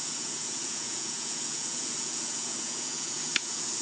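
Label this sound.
drone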